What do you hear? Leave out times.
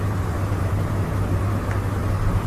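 Steady low hum over an unbroken background hiss.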